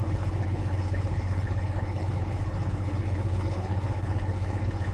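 Semi truck's diesel engine idling steadily, a loud, even low rumble with a fast regular pulse.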